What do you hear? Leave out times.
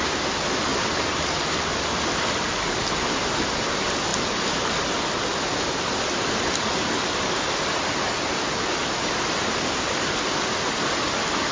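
A rocky stream rapid rushing steadily over and between boulders.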